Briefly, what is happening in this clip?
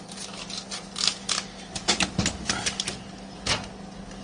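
Scattered light clicks and clinks of small tools being handled on a workbench.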